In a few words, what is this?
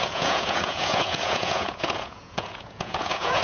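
popcorn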